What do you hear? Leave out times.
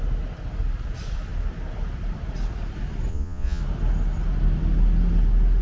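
Road traffic heard from a moving vehicle.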